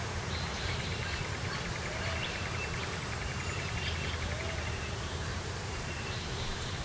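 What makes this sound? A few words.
footsteps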